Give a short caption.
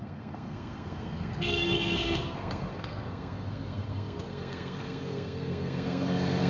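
Fiat Al-Ghazi tractor's diesel engine running steadily.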